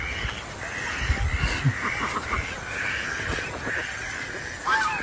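A flock of domestic ducks quacking, harsh hoarse calls repeating about twice a second, with a few low thumps about one and a half seconds in.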